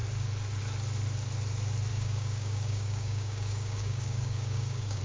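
Spice paste sizzling in hot mustard oil in a karahi as small mola fish go in, under a steady low hum that is the loudest sound.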